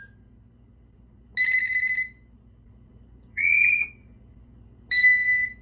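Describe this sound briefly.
African grey parrot mimicking household sounds: a short rasp.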